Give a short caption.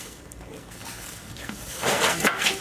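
A clear plastic bag and foam packing blocks being pulled off a newly unboxed portable generator: irregular bursts of plastic rustling and crinkling.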